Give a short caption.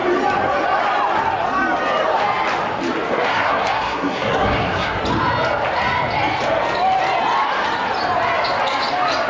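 A basketball being dribbled on a hardwood gym floor, with the crowd's voices and chatter filling a large, echoing gym.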